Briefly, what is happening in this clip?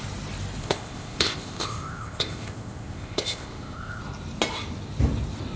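Chicken gizzards frying in hot coconut oil in a steel wok: a steady sizzle with sharp clinks and scrapes as a metal slotted spoon stirs them against the pan.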